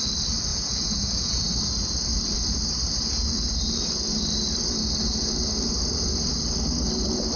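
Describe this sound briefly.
Crickets chirping in a steady, high-pitched chorus.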